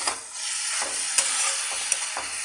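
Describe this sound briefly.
Steel ladle stirring and scraping cabbage and potato frying in a metal kadhai.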